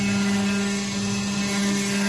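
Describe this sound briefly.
Double-head CNC stone carving machine running, its two water-cooled spindles cutting marble: a steady, unchanging machine hum over a hiss of cutting noise.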